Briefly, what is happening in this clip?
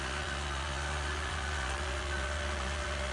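Engine of a mobile boat travel lift running steadily as the lift carries a sailboat in its slings, with a low even hum that swells a little now and then and a higher whine that comes and goes.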